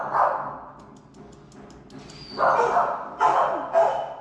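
Shelter dogs barking in a kennel with hard tiled walls, each bark echoing. Two barks come at the start, then a quicker run of about four from a little past halfway.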